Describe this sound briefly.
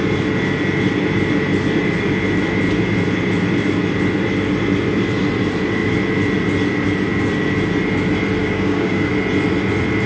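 A steady machine hum with a constant high whine above it, unchanging throughout.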